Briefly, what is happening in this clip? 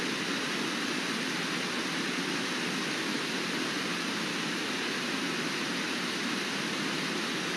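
Steady rushing of river water pouring over a broad, low waterfall, an even noise that does not change.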